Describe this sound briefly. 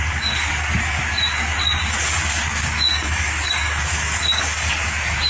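Forest birdsong.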